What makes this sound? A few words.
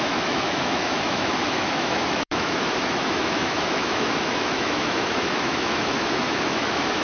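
waterfall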